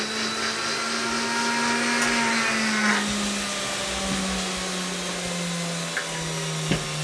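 Electric blender jug running steadily, grinding boiled chickpeas into a paste. Its motor hum sinks slowly lower in pitch.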